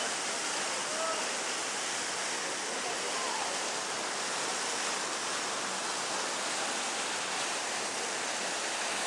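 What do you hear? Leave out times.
Horcones River water rushing over rocks and small waterfalls: a steady, even rush that never lets up.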